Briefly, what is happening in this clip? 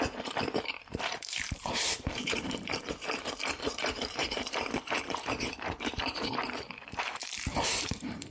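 Close-miked eating.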